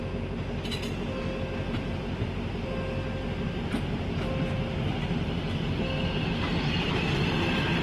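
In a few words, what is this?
train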